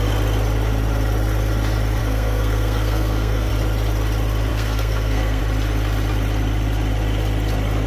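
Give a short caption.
Compact tractor engine running steadily under load, driving a rear-mounted John Deere rototiller that churns through a pile of potting soil.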